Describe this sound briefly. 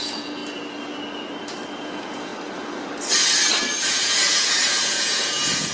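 Wheels of two passing Sr1 electric locomotives squealing on the rails.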